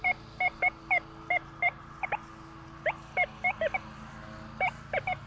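Metal detector sounding rapid repeated target tones, short high beeps at about four or five a second with two brief breaks, as the coil sweeps back and forth over a buried target, which the detector reads as 81. A steady low hum runs underneath.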